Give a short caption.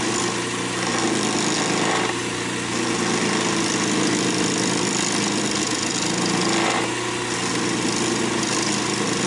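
Lathe running steadily with a skew chisel taking light cuts on a square acrylic resin pen blank, the edge making chipping noises as it hits the blank's remaining corners. The cuts are kept shallow so the resin does not pit or shatter.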